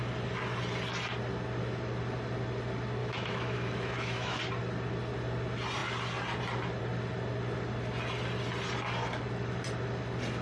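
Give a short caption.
Steady hum of a rolled-ice-cream cold plate's refrigeration unit.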